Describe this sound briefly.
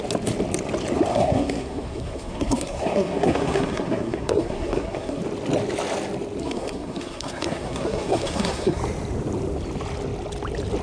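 Water lapping and trickling against a kayak hull, with scattered small knocks and splashes as a freshly caught mahi-mahi is handled and bled out over the side.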